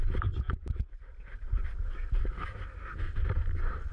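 A quick run of knocks and plastic rustling on a plastic kayak as a macaque grabs at a plastic bottle, mostly in the first second. Under it is a low rumble of wind and handling on the camera microphone.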